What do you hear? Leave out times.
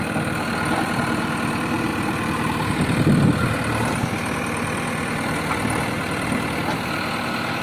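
JCB 3DX backhoe loader's diesel engine running steadily as the backhoe digs.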